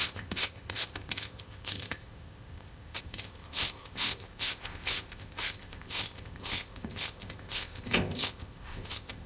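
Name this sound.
ratchet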